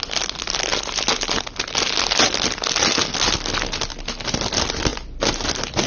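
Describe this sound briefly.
Clear cellophane bag crinkling and rustling as it is opened and handled, the strip of small plastic drill bags inside rustling with it.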